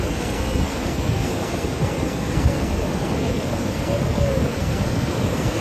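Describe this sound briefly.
Steady rushing of Gulf surf breaking and washing up on a sandy beach.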